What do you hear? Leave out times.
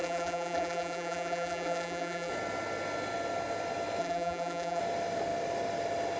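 Mori Seiki MV-1003B vertical machining center's spindle running with a steady high whine.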